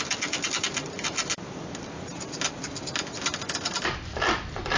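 Scissors snipping through the bristles of small toy hand brushes: a quick run of sharp clicks and snaps for the first second and a half, then scattered snips, with a few louder cuts near the end.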